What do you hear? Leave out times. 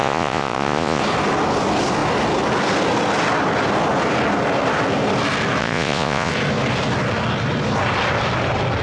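Aircraft engine noise from a flying display.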